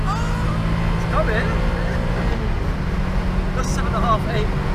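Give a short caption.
VW Golf II GTI heard from inside the cabin while driving.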